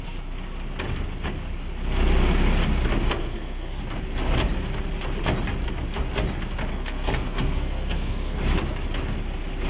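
Garbage truck engine running under hydraulic load, speeding up about two seconds in, with repeated knocks and clanks as the Curotto Can's automated arm lifts and tips a plastic Poly Kart.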